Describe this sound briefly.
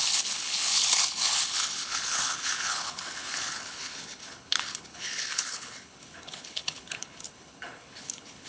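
Ritz crackers being crushed and crumbled by hand over a casserole.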